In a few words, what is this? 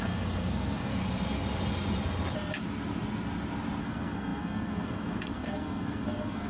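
keypad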